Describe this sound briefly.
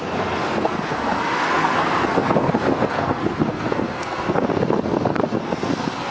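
Road traffic running by, with a tram coming up and passing close to the microphone.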